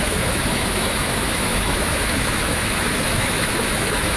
復村圳, Ln., Dizheng St. - The sound of water streams
The sound of water streams, Birds sound
Sony PCM D50